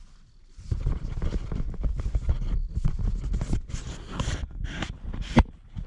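Footsteps crunching and scraping on a gravel lot, with a low rumble underneath. A sharp click comes about five and a half seconds in.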